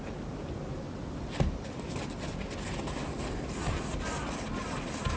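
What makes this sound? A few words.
sugar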